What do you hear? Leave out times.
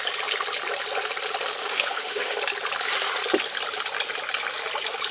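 Water pouring in thin streams from a clay fountain spout into a shallow pond, a steady splashing trickle.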